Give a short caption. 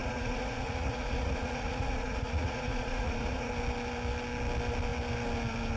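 Suzuki GSX-R sportbike's inline-four engine heard at road speed from an onboard mount, with wind noise over the microphone.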